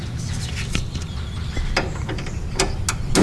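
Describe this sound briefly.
Scattered metallic clicks and knocks of a breaker bar and 8 mm Allen socket working a tight power-steering line clamp bolt loose.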